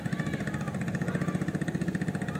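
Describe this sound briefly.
Small boat engine running steadily with a fast, even putter.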